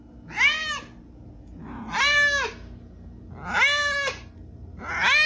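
Long-haired cat meowing loudly five times, about one every second and a half, each meow arching up and then down in pitch. The drawn-out meows sound word-like, like "Mom!" and "What?".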